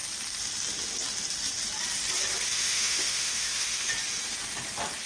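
Pre-boiled lamb sizzling steadily on an electric indoor grill plate, with a faint click about five seconds in.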